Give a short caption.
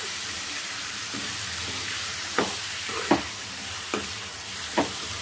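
Raw chicken pieces sizzling and frying in oil with onion-tomato masala in a kadai.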